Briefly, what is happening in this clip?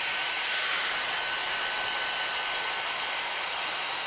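Cordless handheld vacuum cleaner switched on, running steadily with a high-pitched whine over a rushing suction noise as its brush nozzle is worked over a fridge's condenser coils to clear the dust.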